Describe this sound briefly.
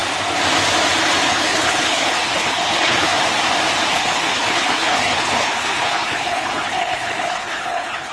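Hopper cars of a ballast train rolling past with wheel clicks while a Japanese level-crossing bell rings steadily.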